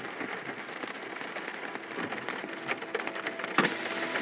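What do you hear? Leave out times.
Rain hitting a car's windshield and body, heard from inside the car as a steady hiss of many small drop ticks.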